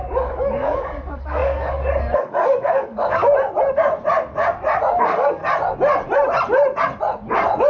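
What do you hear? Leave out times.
Several dogs barking in quick, overlapping succession.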